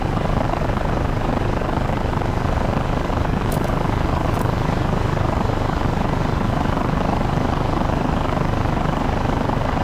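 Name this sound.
background noise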